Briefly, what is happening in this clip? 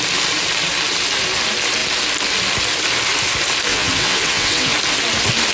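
Sliced potatoes and onions sizzling steadily in oil in a frying pan, with occasional clicks and scrapes as metal tongs turn them.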